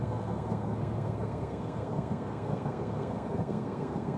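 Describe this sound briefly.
A long train of Indian Railways passenger coaches rolling past, its wheels clattering steadily on the track.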